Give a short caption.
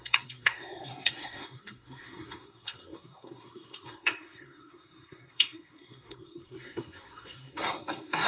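Metal utensils and cookware clinking, knocking and scraping against a pan of frying oil.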